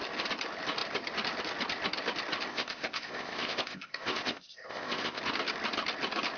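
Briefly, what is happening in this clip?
Bench drill press running and boring a round hole into an HPL-laminated plywood panel, a rapid rasping chatter as the bit cuts into the board.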